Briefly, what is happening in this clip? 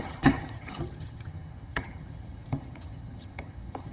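Irregular taps and knocks on cardboard as a kitten paws at and bumps around a homemade cardboard cat house.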